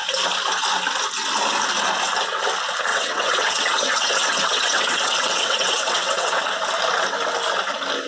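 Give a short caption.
Cooled wort pouring from a hose into a plastic fermenting bucket.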